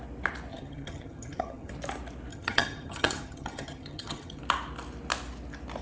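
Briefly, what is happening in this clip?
Belgian Malinois chewing and crunching a beef rib bone.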